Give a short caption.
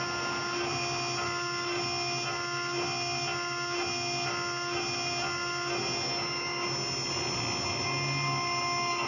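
BJD 4040 CNC router spindle engraving a metal plate with a fine bit: a steady whine made of several held tones over a scratchy cutting noise.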